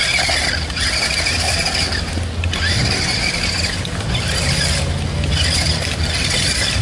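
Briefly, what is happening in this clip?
DEERC DE45 rock crawler RC car's electric drive motor and gearbox whining as it drives, cutting in and out in short spurts with the throttle. A few sharp clicks sound along the way.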